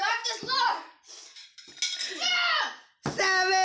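Children shouting and whooping in quick bursts, then one long, steady, high-pitched yell that starts about three seconds in.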